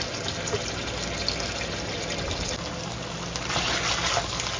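Chicken pieces in a wet yogurt-and-cream marinade cooking in butter and oil in a frying pan, with a steady bubbling sizzle. About three and a half seconds in, the sizzle turns brighter as the yogurt water has cooked off and the chicken starts to fry.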